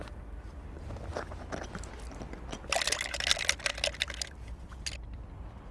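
Paintbrushes and tools rattling and scraping in a pot as a hand rummages through them: a dense burst of scratchy clatter about two and a half seconds in, lasting a second and a half. A low steady rumble runs underneath.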